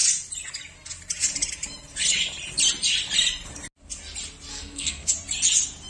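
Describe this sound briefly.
A flock of budgerigars chirping and chattering, with many short sharp chirps and brief wing flutters.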